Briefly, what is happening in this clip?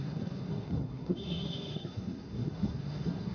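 Steady engine and wind rumble from a moving motorcycle in town traffic. Short vehicle-horn beeps come several times.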